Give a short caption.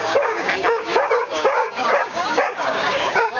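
Several Vizslas barking and yelping, one call over another, against people chatting.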